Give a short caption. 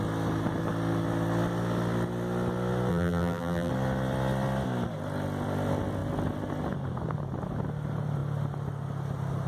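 Motorcycle engine running under way.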